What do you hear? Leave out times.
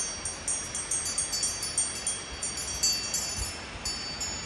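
Small metal bells tinkling irregularly: many short, high-pitched pings that overlap and ring on, over a steady low rumble.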